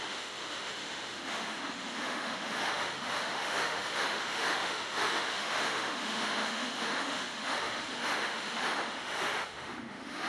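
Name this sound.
leaves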